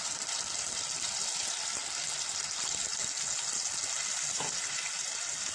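Drumstick curry sizzling steadily in a hot pan just after water was poured onto the fried masala, stirred with a wooden spatula.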